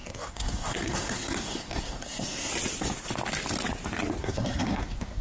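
Irregular footsteps on straw-strewn dirt: soft crunches and taps with some rustling of the straw.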